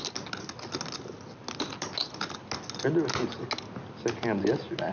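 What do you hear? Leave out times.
Poker chips clicking and clacking in irregular runs as players handle and riffle their stacks at the table.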